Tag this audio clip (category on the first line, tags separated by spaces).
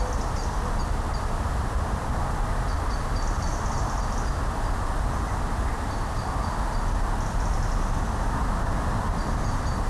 Soundscapes > Nature
nature field-recording natural-soundscape alice-holt-forest soundscape phenological-recording meadow raspberry-pi